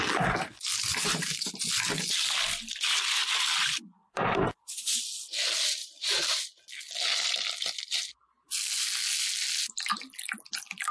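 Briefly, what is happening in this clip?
A run of close-up food-preparation sounds with short gaps between them: crunchy knife cuts through a head of cabbage, and hot oil sizzling as it is poured over chili flakes and sesame seeds.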